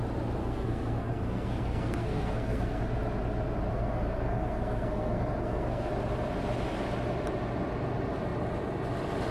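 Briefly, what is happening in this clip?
A boat engine humming steadily.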